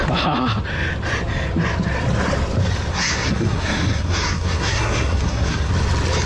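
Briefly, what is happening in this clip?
Seawater sloshing and splashing against the side of a small panga in short irregular bursts, over a steady low rumble.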